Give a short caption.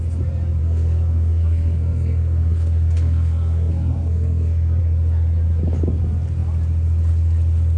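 Lake ferry's engine running with a steady low drone, heard on board while under way.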